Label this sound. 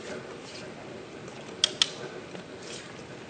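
torque wrench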